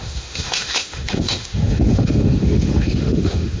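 Aluminium telescopic ladder being handled: a series of sharp metallic clicks and clacks in the first second and a half, then a low rumbling of handling and knocking against the ladder's tubes.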